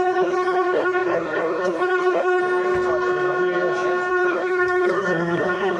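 Shofars (ram's horns) sounding one long, steady blast, with voices rising and falling underneath it.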